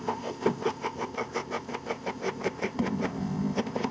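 Fast, even ticking, about six ticks a second, with one sharper click near the start, as freshly built vape coils on a rebuildable dripper deck are dry-fired on a Coil Master 521 Tab and pinched with a metal tool.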